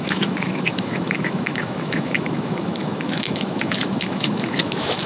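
Cat chewing and crunching a mouse it has caught: a quick, irregular run of small crunches and clicks of its teeth, with one louder crunch about two thirds of the way in.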